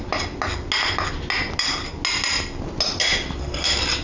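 A metal spoon clinking and tapping against a small dish and a glass mixing bowl while salt and pepper are scraped into flour: repeated light knocks, irregular, about two or three a second, each with a brief ringing tone.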